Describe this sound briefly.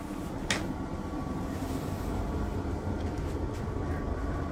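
A regional train car's exterior passenger door opening at a platform.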